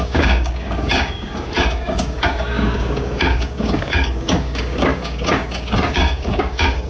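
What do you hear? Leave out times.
Shop press driving a wheel hub into a front-wheel-drive hub bearing in a steering knuckle.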